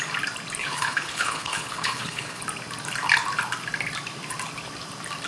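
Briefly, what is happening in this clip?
Water trickling steadily from a handmade ceramic cat fountain, falling from four points of a thrown ceramic 'water flower' into the bowl, with many light, irregular drips and no splash.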